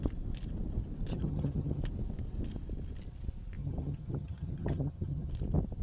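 Running footsteps on grass, about three thumps a second, over a steady low buffeting of wind on the microphone.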